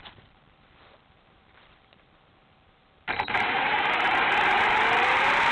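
Align T-Rex 450 Sport electric RC helicopter spooling up: about three seconds in, its brushless motor and rotor start, with a whine that rises steadily in pitch and grows louder.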